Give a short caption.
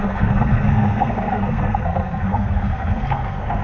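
River current rushing over a camera held underwater.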